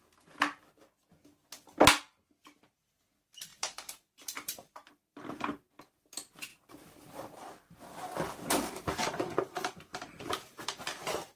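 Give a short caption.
Pliers gripping and levering at an industrial vacuum cleaner's motor in its plastic housing: irregular clicks, knocks and scrapes of a metal tool against plastic and metal.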